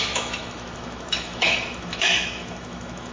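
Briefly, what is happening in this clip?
Steel combination wrench clinking and clanking against the large hub nut on a mini bike's rear wheel as it is fitted and worked to loosen the nut: a dozen or so sharp metal clanks at uneven intervals, some in quick pairs.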